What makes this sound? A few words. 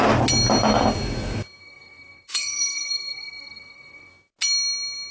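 bell chime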